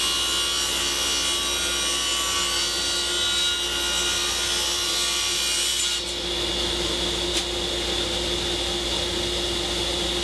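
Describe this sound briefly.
Table saw ripping thin cedar strips from a board: the blade cuts steadily through the wood over the steady hum of the running machines.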